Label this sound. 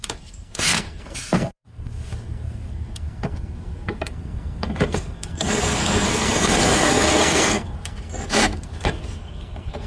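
power drill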